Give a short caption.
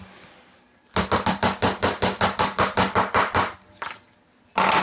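Hammer tapping small metal-clay charms on a steel bench block in long runs of rapid, evenly spaced taps, with short pauses between runs. A few light metallic clinks of charms being handled come before the first run.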